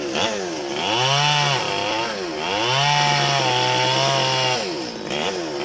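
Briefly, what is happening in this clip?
Chainsaw revving in repeated bursts, its pitch climbing and falling back each time.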